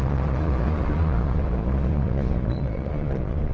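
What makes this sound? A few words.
traffic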